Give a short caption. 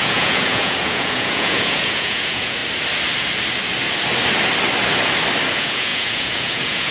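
Vřídlo hot-spring geyser spouting a jet of thermal water that splashes down into its basin.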